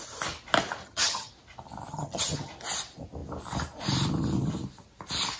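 Two Boston terriers play-wrestling on a fleece dog bed: snuffling and rustling, with a low growl lasting about a second, about four seconds in.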